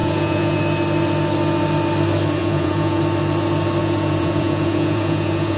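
CNC milling machine's end mill cutting a metal plate under flood coolant: a steady spindle and cutter whine over the hiss of the coolant spray.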